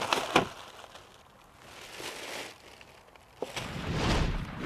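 Cardboard box and packaging being handled and rummaged through: a couple of sharp clicks, then crackling and rustling. A deep rumble builds near the end.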